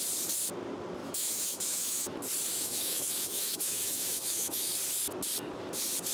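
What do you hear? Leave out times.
Gravity-feed spray gun hissing steadily as compressed air atomises white paint onto a car bonnet. The trigger is let off for brief moments several times, and a steady low hum runs underneath.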